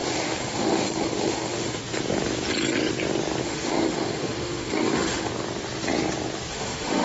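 Kitten purring close up while being stroked, a low rumble that swells and fades about once a second with its breathing.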